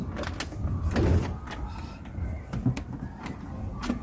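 Hands pushing a silicone light-insert strip into the plastic trim gap along a car's centre console: faint clicks and rubbing of plastic, with one louder scrape about a second in.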